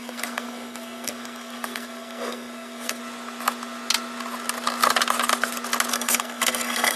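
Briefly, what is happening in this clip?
Cardboard figure box being handled and slid up off the clear plastic blister tray inside it.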